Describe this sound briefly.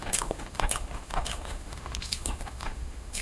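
Close-miked eating: a person biting into a spicy chicken ghee roast drumstick and chewing mouthfuls of it with khichdi, eaten by hand. Many quick, irregular sharp clicks and wet mouth sounds follow one another without pause.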